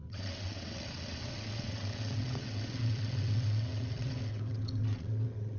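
Jack F4 industrial direct-drive lockstitch sewing machine running steadily as it stitches a seam through quilted fabric layers. It picks up speed and grows louder about half a second in.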